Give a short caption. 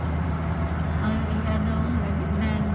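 Steady low rumble of a car's engine and tyres heard from inside the moving car as it drives through a road tunnel, with faint voices over it.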